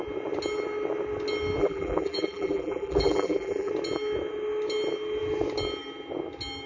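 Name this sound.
level crossing bell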